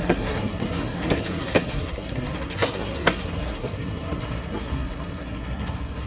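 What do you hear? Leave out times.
Norfolk Southern freight train's covered hoppers and tank cars rolling past close by: a steady rumble of steel wheels on rail.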